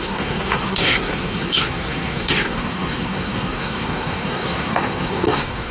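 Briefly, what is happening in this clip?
Spiders deep-frying in hot oil in a metal wok: a steady sizzle.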